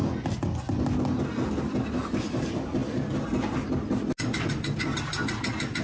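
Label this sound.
scraping tool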